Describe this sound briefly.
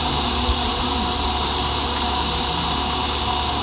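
Goblin electric RC helicopter's motor and rotor blades running at a steady speed, a continuous whine of several fixed tones, during its first hover setup.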